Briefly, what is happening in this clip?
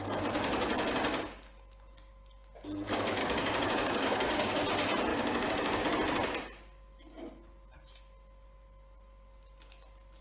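Electric sewing machine stitching through knitted wool in three runs: a brief burst.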